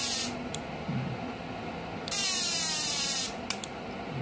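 High-frequency arc starter of a General inverter MMA/TIG welder buzzing in two bursts of about a second each, as its spark-gap points (platina) fire and sparks jump from the TIG torch to the workpiece. A few sharp snaps follow near the end. The buzz is the sign that the HF points are working.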